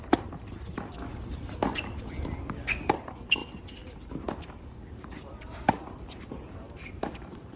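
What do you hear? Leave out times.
Tennis ball struck back and forth in a baseline rally on a hard court.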